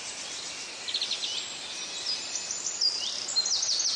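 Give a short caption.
Small birds chirping and singing.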